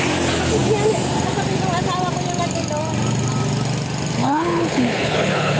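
A motor vehicle driving past close by on a highway: engine and tyre noise grows for about three seconds, then fades away.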